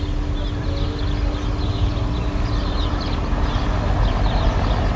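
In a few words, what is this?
engine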